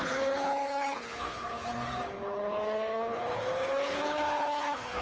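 Formula 1 cars' 1.6-litre turbocharged V6 hybrid engines running at speed on the circuit: the engine pitch steps through gear changes, then climbs steadily as a car accelerates, with a second car's engine overlapping near the end.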